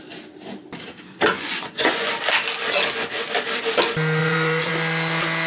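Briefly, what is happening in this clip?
Carpentry on plywood galley cabinets: rubbing and scraping on wood with scattered knocks and clicks.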